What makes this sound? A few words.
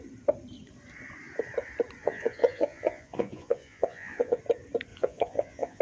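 rooster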